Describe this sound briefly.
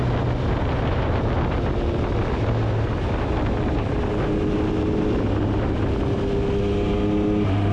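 Yamaha MT-09's inline three-cylinder engine under way, with wind rushing over the microphone. Its note drops as the bike slows for bends and rises again on the throttle, several times.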